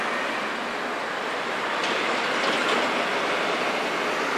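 Steady rushing noise of an Alstom Citadis tram rolling away along its track, mixed with passing road traffic, a little louder about two to three seconds in.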